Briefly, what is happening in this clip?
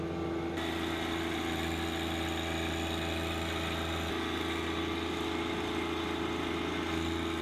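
John Deere 1025R compact tractor's three-cylinder diesel engine running at a steady speed while the tractor works a rear box blade through loose dirt.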